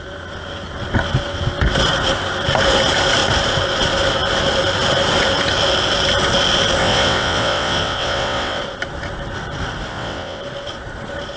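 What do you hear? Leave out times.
Rusi Gala 125 scooter being ridden, its engine running with a steady whine over road and wind noise.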